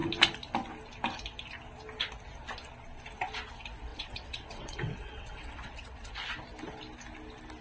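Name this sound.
frying egg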